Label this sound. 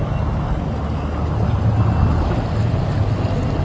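outboard motor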